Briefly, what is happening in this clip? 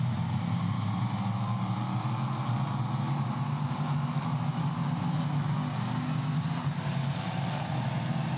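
Racing cars' engines running at high revs as they pass on a wet circuit, the note stepping up and down through gear changes, over a steady hiss of tyre spray.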